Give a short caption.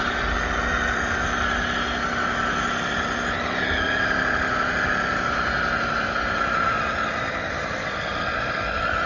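DXR2 radio-controlled model bulldozer running hard on loose gravel.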